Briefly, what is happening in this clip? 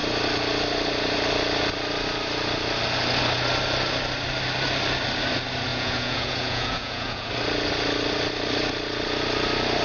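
Vehicle engine running while driving along a rough dirt road. The engine note fades back and picks up again several times as the throttle changes.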